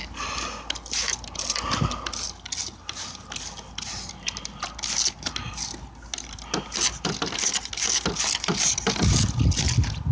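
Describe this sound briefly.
Hand trigger spray bottle pumped over and over, each pull giving a short hissing squirt of water with a click of the trigger.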